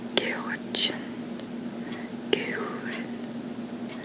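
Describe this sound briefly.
Soft whispering in short separate words or phrases, with pauses between them and a few small mouth clicks.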